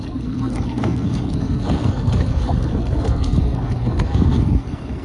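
Wind buffeting the microphone in a steady low rumble, over small waves lapping against a kayak hull.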